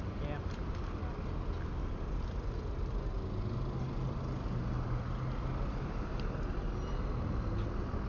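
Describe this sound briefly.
Steady wind rumble on the microphone of a camera riding on a moving electric scooter, over street traffic noise.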